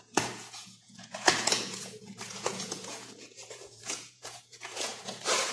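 Small cardboard gift box being handled and worked open by hand: an irregular scraping and rustling of card, with a few sharp taps and clicks as the box is turned and the lid is pried loose.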